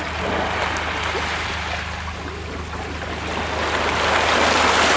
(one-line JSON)
{"title": "Saltdean, East Sussex, UK - Saltdean shoreline", "date": "2015-04-08 10:36:00", "description": "Standing on a rock in the water, at the point where the waves were breaking on the shore, and facing down the beach so that waves approach form the left and fade away from the right.\n(zoom H4n internal mics)", "latitude": "50.80", "longitude": "-0.04", "altitude": "3", "timezone": "Europe/London"}